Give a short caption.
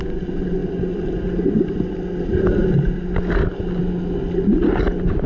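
A boat engine heard underwater: a steady, muffled drone made of several even tones.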